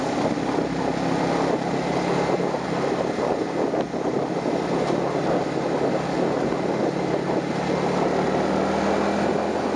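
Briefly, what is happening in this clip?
Motorcycle engine running at a steady cruise, mixed with heavy wind and road noise on the bike-mounted microphone.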